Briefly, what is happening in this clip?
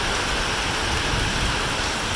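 Steady rain falling, an even hiss.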